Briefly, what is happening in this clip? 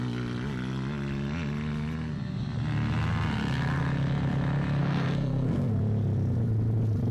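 Single-cylinder pit bike engine revving in a few quick rises and drops of pitch.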